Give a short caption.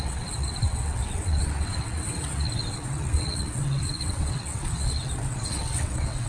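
Crickets chirping outdoors: a steady, faint train of repeated high chirps, over a low rumble.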